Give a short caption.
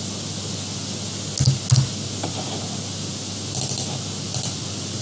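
Scattered computer keystrokes and mouse clicks, a few at a time.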